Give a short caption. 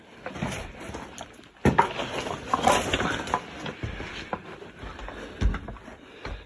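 Footsteps crunching and scuffing over loose broken rock and gravel on a mine floor.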